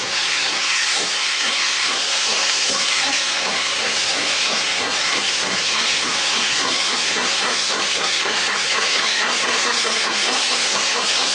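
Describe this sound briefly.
Steam locomotive working hard as it approaches and passes: rapid, steady exhaust chuffing under loud hissing steam.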